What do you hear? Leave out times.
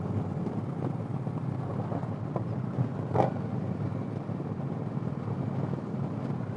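Motorcycle V-twin engine running steadily at road speed, with wind and road noise, heard from the rider's microphone.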